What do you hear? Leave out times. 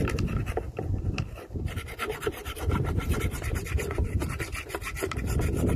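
Hand-tool work on a submersible well pump: rough scraping and rasping.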